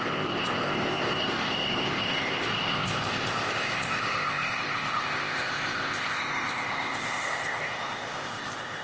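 Twin Williams FJ44 turbofans of a Cessna Citation CJ2 running at taxi power: a steady rush of jet noise with a high turbine whine that rises slightly, then falls in pitch after the middle, the whole sound slowly fading as the jet moves away.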